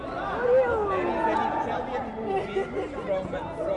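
Indistinct chatter of several voices in a sports hall, with a few faint clicks.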